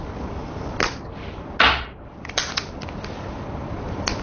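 Plastic lipstick case handled close up: sharp clicks from the cap and tube, with one louder, slightly longer sound just before two seconds in as the cap comes off.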